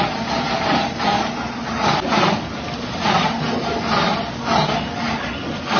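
Water splashing and sloshing in a large metal pot as handfuls of spinach leaves are plunged in, stirred and lifted out dripping, in repeated swishes about once a second. A steady low hum runs underneath.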